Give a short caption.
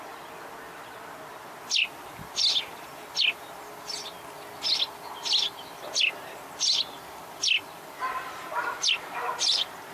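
Sparrows chirping.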